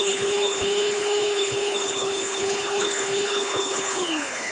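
Black+Decker CHV1410L 16-volt lithium cordless DustBuster hand vacuum running with a steady high motor whine, then switched off about four seconds in, its pitch falling as the motor spins down.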